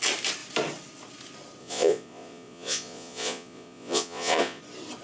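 Packing tape being peeled and pulled off the plastic housing of a printer staple finisher: a string of short, irregular rustles and light plastic knocks, the sharpest about two seconds in.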